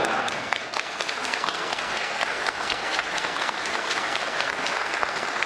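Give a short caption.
A large crowd applauding, many people clapping their hands at once in a dense, even patter.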